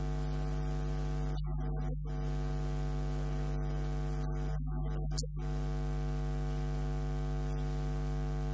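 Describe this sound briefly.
Steady electrical hum, a low buzz with many overtones, unchanging throughout.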